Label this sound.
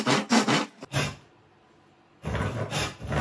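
hand tool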